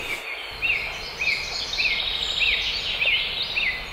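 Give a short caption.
Birds singing.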